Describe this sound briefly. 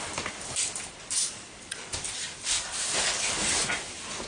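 Sticky tape being pulled off its roll and torn in a few short rips.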